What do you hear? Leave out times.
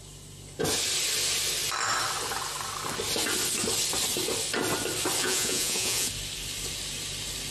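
Wooden spatula stirring and scraping fried onions and spices around a metal pot, in quick knocking strokes.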